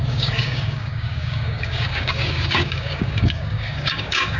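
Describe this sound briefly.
Cow being milked by hand.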